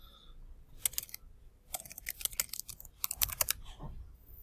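Typing on a computer keyboard: a short burst of keystrokes about half a second in, then a longer run of rapid keys from about one and a half to three and a half seconds in.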